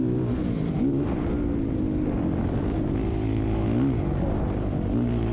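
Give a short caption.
Racing engine running hard at close range, its pitch rising and falling quickly with throttle and gear changes.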